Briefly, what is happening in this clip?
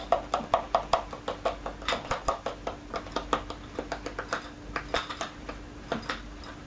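Kitchen clinking and tapping as flour is measured out.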